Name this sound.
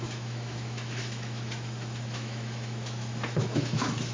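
cat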